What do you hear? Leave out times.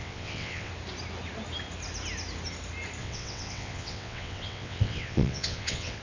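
Small birds chirping.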